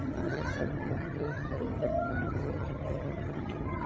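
A toddler's wordless vocalizing: several short high calls that rise and fall in pitch, over a steady low hum.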